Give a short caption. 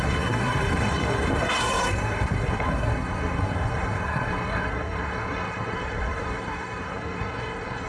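Downtown street traffic rumbling steadily.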